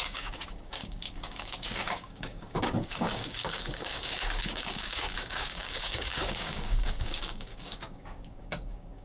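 Thin plastic wrapper on a pack of trading cards crinkling and tearing as it is pulled off the stack, loudest in the middle, then a few light clicks as the bare cards are handled.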